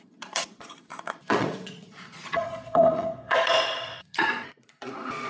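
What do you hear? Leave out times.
A run of quick, sharp clicks and knocks as a router bit is handled out of its plastic case and wooden boards are moved and set down.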